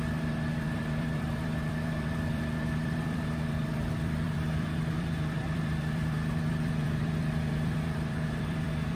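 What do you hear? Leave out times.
A 1962 Hiller UH-12E helicopter in flight, heard from inside its cabin: the Lycoming VO-540 piston engine and rotors make a steady drone with several held tones.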